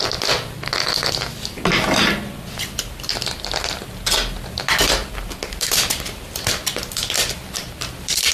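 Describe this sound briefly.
Wrapper crinkling and tearing as the wrapper is peeled off a surprise egg's white plastic capsule.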